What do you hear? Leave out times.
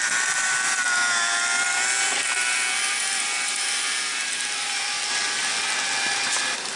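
N gauge model train running on the layout track: the small electric motor's thin whine over the hiss of the wheels on the rails, with a few light clicks.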